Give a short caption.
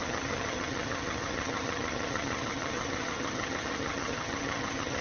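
1.6 HDi diesel engine idling steadily while running on injector cleaner fed straight to the injection system, cleaning the injectors. Its note has settled and sounds relaxed, which the mechanic takes as a sign the cleaning is working.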